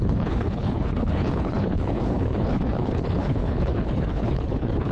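Jet boat running at speed, its engine and rushing water buried under heavy wind buffeting on the microphone: a loud, steady rumbling noise.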